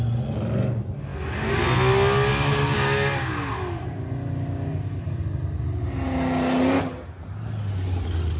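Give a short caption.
Cars doing street burnouts one after another: engines revved hard, pitch climbing and falling, over the noise of spinning tyres squealing on the pavement, with the sound breaking off abruptly between clips.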